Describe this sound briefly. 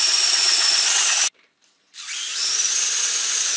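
Electric drill with a twist bit boring through a flat steel bar held in a vise. The motor whine has a wavering pitch, in three runs separated by brief silences.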